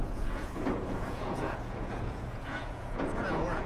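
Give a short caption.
Steady low drone from the engines of the tug pushing a passing Great Lakes barge, with gusts of wind on the microphone and indistinct voices.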